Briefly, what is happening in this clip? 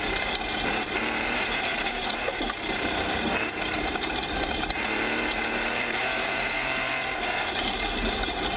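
Toyota-based Class 1450 desert race truck driven hard on a dirt road, its engine note rising and falling again and again as it accelerates and lets off, over a steady rush of tyre and gravel noise.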